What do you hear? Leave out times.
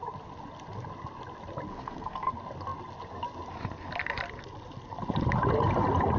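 Scuba diver breathing through a regulator underwater.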